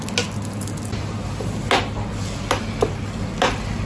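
Oil being brushed onto the nonstick plate of an electric baking pan, and a round of dough laid in and pressed flat by hand: a handful of short sharp taps and soft squishy sounds over a steady low hum.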